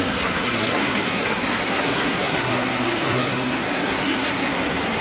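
Automated side-loader garbage truck's diesel engine running steadily while its hydraulic arm grabs a wheelie bin and lifts it up over the hopper to tip it.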